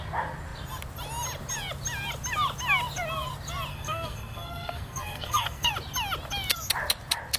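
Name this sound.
puppy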